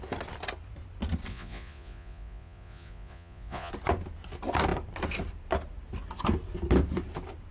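Cardboard packaging being handled: an inner cardboard tray slid out of its box and a paper leaflet rustled. Irregular scrapes, taps and rustles that get busier about halfway through.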